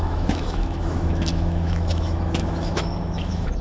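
Scattered footsteps on a wet tarmac yard over a steady low hum.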